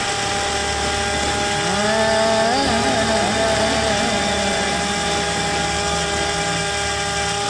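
Bixler 3 RC plane's electric motor and propeller running steadily in flight, heard from the onboard camera, with wind rumble on the microphone. About one and a half seconds in, the motor's whine rises in pitch as it speeds up, then holds at the higher note.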